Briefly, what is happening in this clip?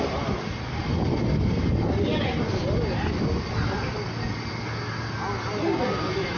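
Indistinct chatter of several people mixed with the steady hum of a vehicle engine.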